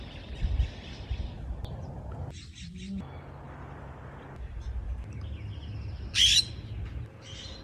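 Small songbirds chirping in short, separate calls a few seconds apart, the loudest about six seconds in.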